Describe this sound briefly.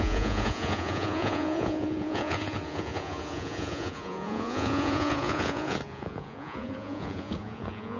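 Audi Quattro S2 drift car's engine revving hard with tyres squealing as it drifts.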